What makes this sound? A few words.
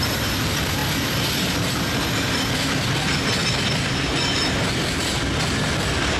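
freight train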